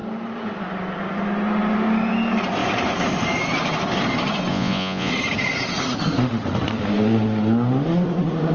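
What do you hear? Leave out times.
Škoda Fabia R5 rally car's turbocharged four-cylinder engine at full throttle, its pitch climbing and dropping sharply again and again through quick gear changes, over several passes of the car.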